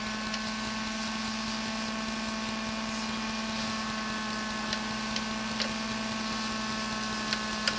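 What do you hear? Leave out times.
Steady machine hum: a constant low tone with fainter steady tones above it, broken by a few faint clicks.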